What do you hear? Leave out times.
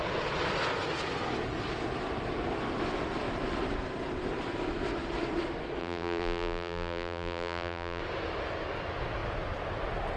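Boeing 787-10 airliner's twin jet engines running on final approach, a continuous roar with whining tones that slide down in pitch as the aircraft passes the listener.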